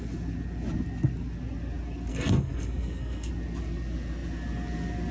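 Dinette cushions and bedding being handled, with a thump, then a sharp knock about two and a half seconds in as something bumps against the furniture, over a steady low hum.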